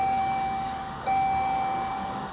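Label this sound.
car chime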